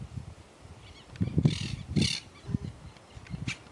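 Two harsh, raspy bird calls in quick succession about one and a half seconds in, over low irregular rumbles on the microphone.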